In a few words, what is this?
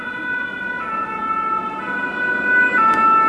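siren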